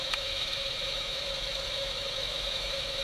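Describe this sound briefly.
Motorcycle riding at steady speed: the engine running under a steady rush of wind on a helmet-mounted camera, with a constant whistling tone.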